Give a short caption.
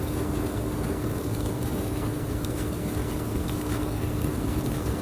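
Electric train running along the track, heard from the cab: steady running noise with a constant hum.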